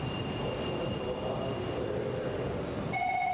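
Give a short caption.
24-series sleeper passenger coaches rolling along the rails into a station platform, a steady rumble of wheels on track.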